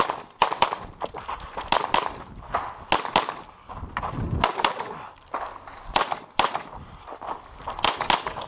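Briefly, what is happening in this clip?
An Open-division STI competition pistol firing fast pairs of shots, about two dozen in all, with low thuds of the shooter moving between the pairs.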